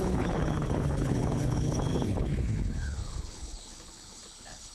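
Quadcopter drone's electric motors and propellers spinning down after being shut off: the whine falls steadily in pitch and fades out about four seconds in.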